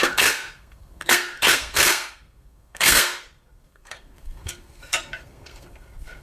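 DeWalt cordless drill driving screws home in three short bursts, each under half a second, within the first three and a half seconds, tightening the screws that hold the extension wings to a steel TV-bracket plate. Smaller clicks and handling knocks follow.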